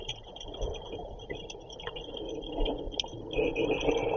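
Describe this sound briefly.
Underwater sound picked up by a submerged camera: scattered sharp clicks and a steady high hiss.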